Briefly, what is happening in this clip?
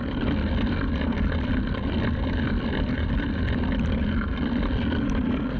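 Steady low rush of wind buffeting the microphone of a handlebar-mounted camera on a road bike riding at speed on asphalt.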